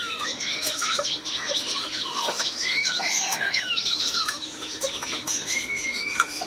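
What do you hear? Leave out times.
Many caged songbirds chirping, whistling and calling over one another, with scattered sharp clicks among them.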